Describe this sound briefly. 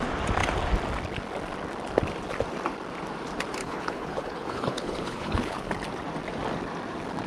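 Mountain river water rushing steadily, an even wash of noise, with scattered small clicks and taps on top.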